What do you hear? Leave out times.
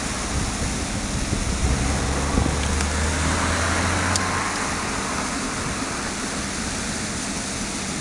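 Steady rushing and splashing of a dredger's rainbowing jet, a stream of dredged spoil and water pouring from the bow nozzle into a harbour basin.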